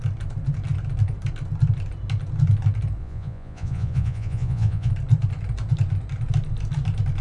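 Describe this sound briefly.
Typing on a computer keyboard in quick runs of keystrokes, broken by a few short pauses.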